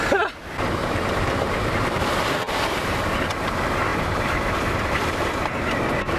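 Steady rush of wind and road noise heard from inside a moving car, after a brief drop in level about half a second in.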